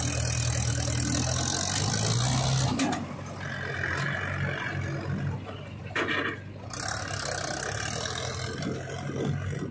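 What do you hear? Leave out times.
Mahindra 475 DI tractor's diesel engine pulling a trolley loaded with soil.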